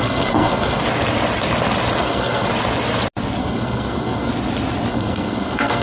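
Squid adobo simmering in a wok with a steady bubbling hiss, its sauce nearly cooked down. A wooden spatula gives a light knock about half a second in and several clicks and scrapes against the pan near the end.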